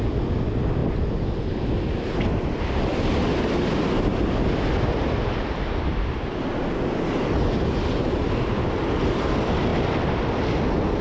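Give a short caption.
Ocean surf breaking and washing up the beach, with wind blowing across the microphone: a steady, unbroken rush of noise with a heavy low rumble.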